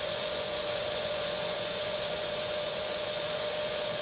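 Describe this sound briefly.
JetCat P80 model turbojet (Kerostart kerosene-start version) running with a steady high whine.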